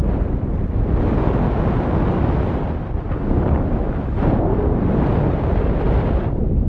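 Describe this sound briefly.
Loud wind buffeting the microphone of a camera carried high in the air: a rushing roar that swells and eases in gusts, with a brief fluttering patch late on.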